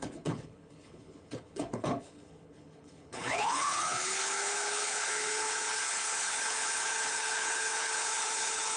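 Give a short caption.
A few knocks.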